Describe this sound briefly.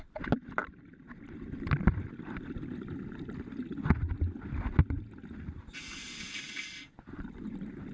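Scuba regulator breathing heard underwater.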